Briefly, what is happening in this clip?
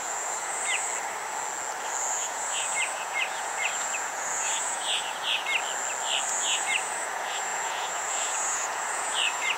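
Insects trilling in a steady, high, pulsing drone.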